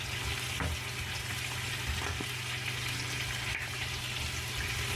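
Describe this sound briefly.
Duck tongues, ginger, shallots and garlic sizzling in oil in a granite-coated frying pan as they are sautéed until fragrant, stirred with a wooden spatula that knocks and scrapes against the pan now and then.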